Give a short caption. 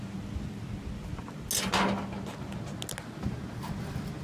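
Glass wine bottle being handled and knocked.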